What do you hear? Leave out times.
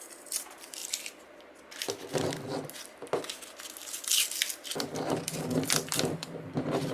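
Masking tape being peeled and aluminium foil crinkled as they are pulled off spray-painted PC fan frames.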